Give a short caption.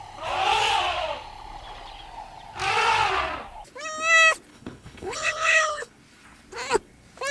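A run of separate animal calls.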